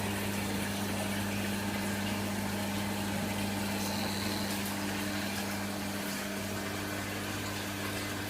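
Steady low hum over a faint watery hiss from reef aquarium equipment: the pumps circulating the tank's water.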